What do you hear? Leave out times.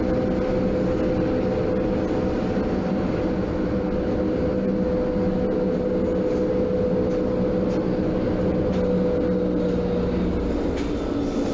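Berlin U-Bahn H97 train running, heard from inside the passenger car.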